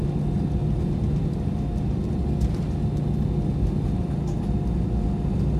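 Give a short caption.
Airbus A320 cabin noise while taxiing: a steady engine hum over the low rumble of the airframe rolling on concrete, with a few faint clicks.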